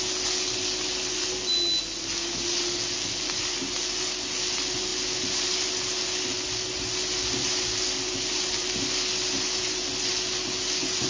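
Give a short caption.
Chopped onion, ginger, green chilli and carrot sizzling in hot sunflower oil with mustard seeds and urad dal in a nonstick kadai, stirred with a wooden spatula. Under it runs a steady hum.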